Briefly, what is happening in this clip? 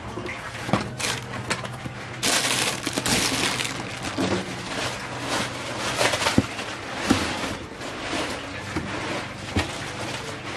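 Cardboard packaging being opened and handled: scraping, rustling and crumpling of cardboard, with a few sharp knocks as the boxes are set down.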